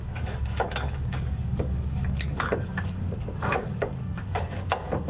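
Irregular metal clunks and knocks as an unbolted A/C compressor is wiggled by hand out of its mounting space, over a steady low hum.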